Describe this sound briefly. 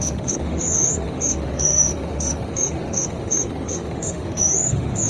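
Jaquet Droz Charming Bird singing-bird automaton watch singing through its miniature whistle system.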